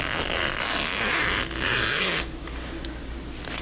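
Zipper on a fabric mini backpack being pulled in two rasping runs, the second shorter and louder, ending about two and a half seconds in.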